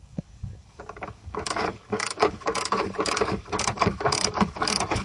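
Ratchet wrench clicking in quick strokes as a socket on an extension backs out a seatbelt retractor's mounting bolt, starting about a second in.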